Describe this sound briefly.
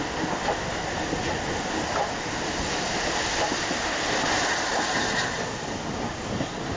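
Rebuilt Battle of Britain class steam locomotive 34059 running along the line, heard from on board.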